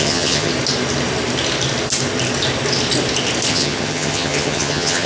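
Pakora batter frying in hot oil in a karahi: a steady sizzle with scattered crackles and pops.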